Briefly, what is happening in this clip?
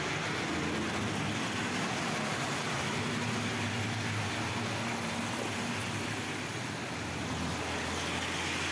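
Street traffic on a wet road.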